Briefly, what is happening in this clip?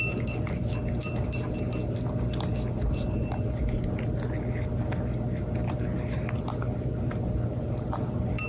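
Cat eating from a ceramic bowl: quiet chewing, with repeated light clinks as its mouth knocks against the bowl, each clink ringing briefly.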